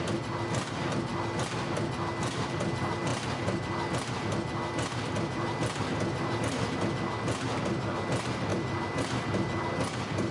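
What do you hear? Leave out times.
Automatic horizontal sachet filling and packing machine running.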